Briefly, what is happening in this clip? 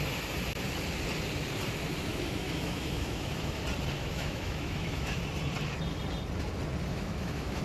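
Passenger train's CRRC coaches rolling slowly on the rails, heard from an open doorway: a steady rumble and rattle of wheels on track with occasional clicks over rail joints.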